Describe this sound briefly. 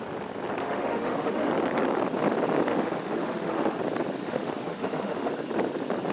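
John Deere farm tractor's diesel engine running under load while pulling a plough through stubble, swelling louder for two long stretches and easing off in between.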